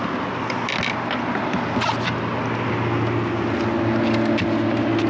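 A steady engine drone, joined about halfway through by a second, higher hum, with a few sharp clicks and knocks.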